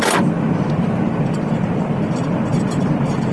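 Thin wire scraping flux paste out of a small plastic pot, with one short scrape a little under half a second in, then faint handling and dabbing sounds over a low steady hum.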